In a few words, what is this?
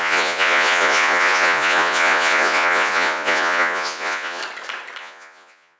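applause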